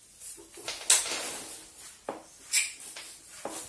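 Soft handling noises from a suede over-the-knee boot being adjusted on the leg: a light rustle, then a few short, light knocks.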